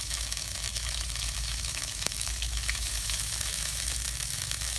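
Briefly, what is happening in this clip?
Spice paste sizzling as it fries in a metal wok on a portable gas stove.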